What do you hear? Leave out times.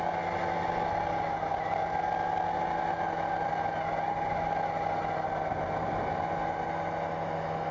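Snowmobile engine running steadily under load as the machine ploughs through deep snow.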